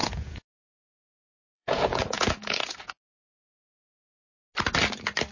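Plastic toys cracking and crunching as a car tyre rolls over them, in three short bursts of snaps separated by dead silence.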